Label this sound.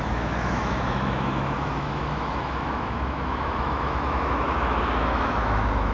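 road traffic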